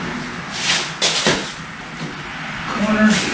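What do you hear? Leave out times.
Plywood sheet being shifted and knocked into line on a 2x4 wooden frame on a concrete floor: irregular wooden knocks and scrapes.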